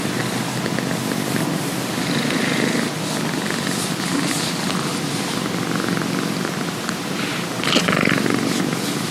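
Domestic cat purring faintly and steadily while its fur is stroked. A brief rustle about seven and a half seconds in is the loudest moment.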